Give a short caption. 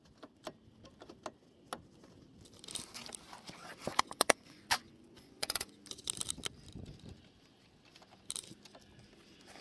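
Hand tools clinking, knocking and scraping against steel front-suspension parts as a wrench is worked on the knuckle and ball joint.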